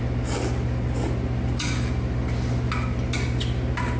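Metal chopsticks clicking and scraping against a stainless steel bowl of noodle soup, several light clinks scattered through, with a slurp of noodles about half a second in. A steady low hum runs underneath.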